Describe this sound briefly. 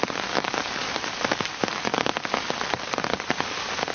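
Heavy rain falling steadily, a dense hiss made up of countless close drops landing.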